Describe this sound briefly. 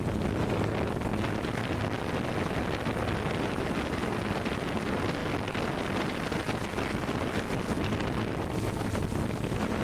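Hubsan quadcopter's motors and propellers running steadily, heard through its own onboard camera microphone as a hum buried in rushing prop wash.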